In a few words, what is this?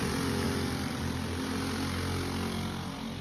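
go-kart engine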